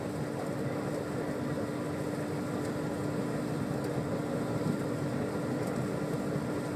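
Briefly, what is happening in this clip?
Haiqi biomass sawdust burner firing: a steady roar of flame and combustion-air blower with a constant hum, and scattered sharp ticks over the top.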